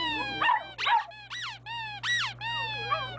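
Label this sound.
squeaky toy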